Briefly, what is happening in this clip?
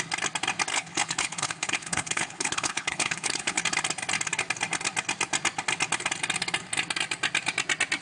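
Twin Mercury Racing 575 SCi supercharged 8.2-litre V8 sterndrive engines running steadily at low speed, exhausting through the transom.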